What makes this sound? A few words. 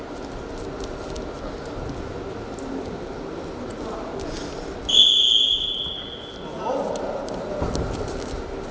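whistle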